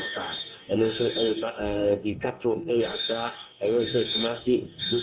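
A person talking continuously over the images, with a thin, steady high whistle sounding in short stretches alongside the voice.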